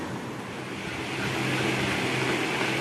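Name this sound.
background hum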